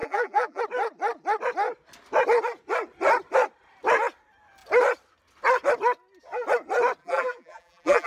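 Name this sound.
dog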